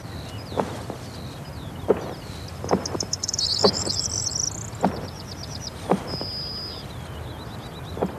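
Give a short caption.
Small birds chirping.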